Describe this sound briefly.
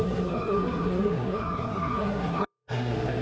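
Skid steer loader's diesel engine running steadily as it drives, heard from the operator's seat.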